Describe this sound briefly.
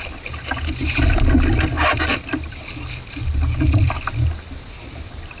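Water sloshing against a sit-on-top fishing kayak's hull, with small knocks and clicks as rods and gear are handled.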